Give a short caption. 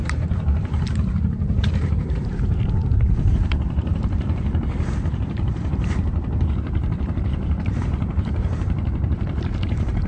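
Steady low rumble of wind buffeting an action camera's microphone by the open sea.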